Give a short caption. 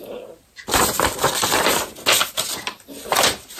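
Paper and plastic packaging rustling and crinkling, with many small clicks and taps, as sheets of paper and the contents of a quilt kit are handled.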